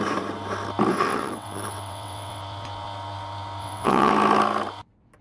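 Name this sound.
bandsaw and lathe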